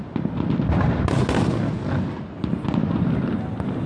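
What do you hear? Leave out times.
Aerial fireworks shells bursting.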